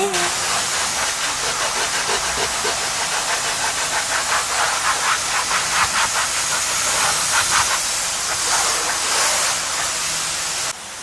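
A towel scrubbing a wet, textured car floor mat in quick, regular rubbing strokes over a steady hiss.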